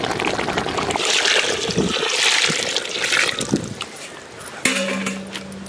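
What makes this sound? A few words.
pouring liquid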